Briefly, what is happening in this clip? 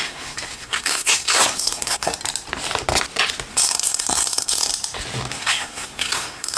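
A clear tape-roller applicator rolled and pressed across paper: on-and-off rasping, ratchet-like whirring with many sharp clicks, along with paper and tape handling.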